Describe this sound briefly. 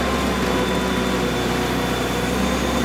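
JCB telehandler's diesel engine running steadily under load as it works its bucket and grab, with a thin high whine above the engine note.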